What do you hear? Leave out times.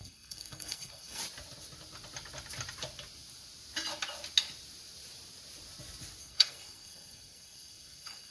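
Scattered light metallic clinks and scrapes from an unbolted automatic transmission being wriggled loose on a hydraulic floor jack.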